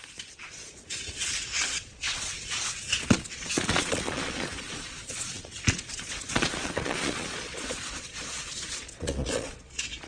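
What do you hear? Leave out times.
A dyed, pasted gym chalk block crushed between the fingers, crumbling and crackling dry into powder in irregular bursts.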